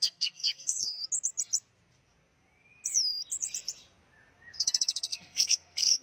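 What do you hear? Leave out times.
Orange-headed thrush singing.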